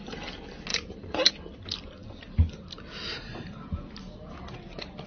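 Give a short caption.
Metal spoons clinking against a stainless steel bowl while eating, with several scattered sharp clinks.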